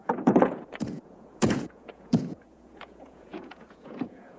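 A series of heavy thuds and knocks, the loudest about a half and one and a half seconds in, followed by lighter knocks.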